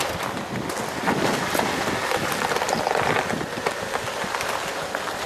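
Loose quarry rock and gravel crunching and crackling under the tyres of a Jeep Wrangler Rubicon crawling slowly downhill, with many small clicks and pops of shifting stones.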